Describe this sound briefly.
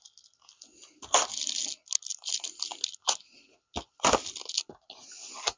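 Utility knife blade slicing open the seal of a small cardboard box.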